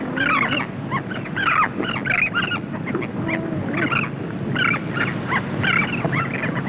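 Terns calling: a run of short, repeated calls, roughly one or two a second.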